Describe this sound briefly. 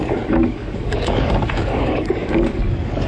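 Water rushing and splashing along a racing single scull as it is rowed, with oar blades working the water and wind on the microphone.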